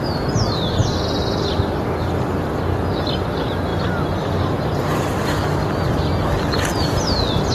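Outdoor birdsong over a steady low background rumble: a high note sliding downward and then a fast trill, given twice about six seconds apart, with a few short chirps in between.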